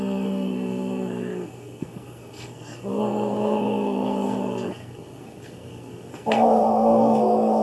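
Kitten growling over a piece of chicken held in its mouth: three long, steady growls of about two seconds each, with short pauses between them. It is a food-guarding growl, warning the other kittens off its meal.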